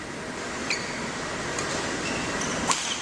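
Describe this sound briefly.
Badminton rally.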